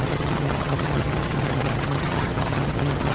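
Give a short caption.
Harley-Davidson Sportster Seventy-Two's 1200 cc V-twin engine running steadily at cruising speed through its loud pipes, under heavy wind noise on the microphone.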